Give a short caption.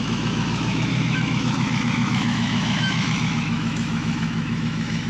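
Pickup truck engine running steadily at low speed with a low drone.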